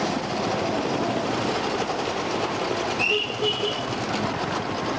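Royal Enfield single-cylinder motorcycle engines running close by, a dense uneven beat of exhaust thumps. A brief high-pitched tone sounds a little past halfway.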